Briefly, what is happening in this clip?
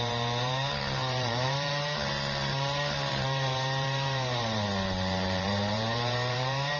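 Jonsered chainsaw running at high revs as it rips lengthwise through a jackfruit log.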